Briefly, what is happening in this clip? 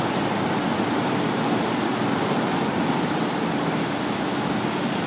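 Steady outdoor rushing noise, even throughout, with no distinct events standing out.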